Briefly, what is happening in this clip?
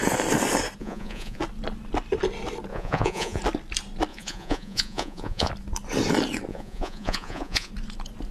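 Close-miked eating of saucy noodles.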